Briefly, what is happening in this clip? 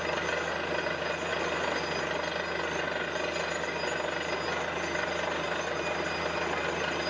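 Truck-mounted borewell drilling rig running steadily while drilling a water well, a loud continuous mechanical din of engine and drill with no let-up.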